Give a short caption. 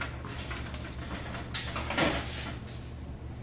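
A few short clicks and knocks of plastic cuff hoses and connectors being handled, with faint rustling between.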